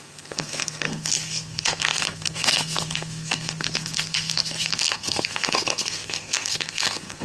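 Small clear plastic bag crinkling and crackling in the hands as it is opened to take out a wooden reel knob, in a long run of irregular sharp crackles that stops near the end.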